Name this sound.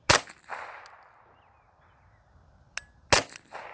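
suppressed pistol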